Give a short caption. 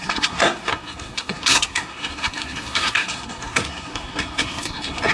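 Irregular metallic clinks, knocks and scrapes of a loose engine mount and tools being worked among parts and heat shields in an engine bay.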